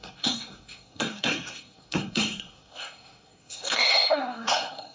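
A steel tumbler knocking and clattering against a kitchen counter in a string of sharp knocks about half a second apart, the loudest about four seconds in, as a frozen homemade ice pop is worked loose from it.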